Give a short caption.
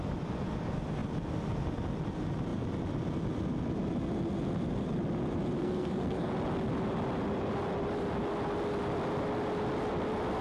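Suzuki GSX-R1000 inline-four engine running at high speed, around 250 km/h, under heavy wind rush.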